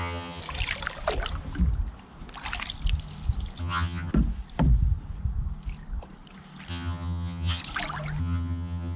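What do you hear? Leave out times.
Canoe paddle strokes in the river: irregular splashes and water trickling off the blade, with a few low thumps.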